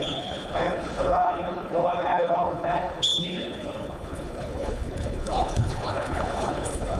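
A referee's whistle: a couple of short blasts, then one sharp blast about three and a half seconds in that starts the wrestling bout. After it come thumps and slaps as the two wrestlers tie up and grapple on the mat, with voices calling out.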